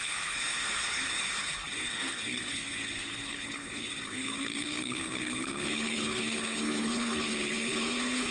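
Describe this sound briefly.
A 450-class sport quad's single-cylinder engine, heard from a camera on the machine.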